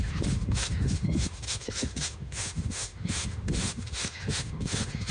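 Wire grill brush scraping the scales off a flounder's skin in quick, repeated back-and-forth strokes, loudest in the first half-second.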